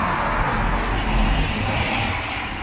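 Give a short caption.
A vehicle horn tooting.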